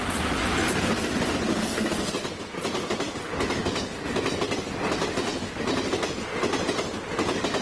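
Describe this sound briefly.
A twin ALCO diesel–hauled express train (WDM3A and WDG3A locomotives) passing at high speed. The locomotives' multi-tone air horn sounds two blasts, the first longer.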